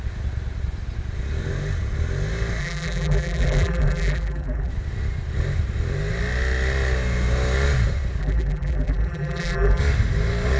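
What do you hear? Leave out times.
Motorcycle engine running and repeatedly revving up and down as the bike is ridden slowly through snow.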